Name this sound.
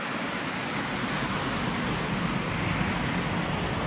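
diesel locomotive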